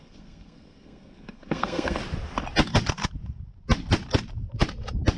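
Several shotguns firing a rapid, overlapping volley of shots at passing ducks, starting about two and a half seconds in. A short rush of noise comes just before the first shot.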